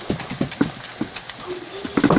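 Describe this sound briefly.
Silicone spatula tapping and scraping against a nonstick frying pan while okonomiyaki batter is pushed into shape.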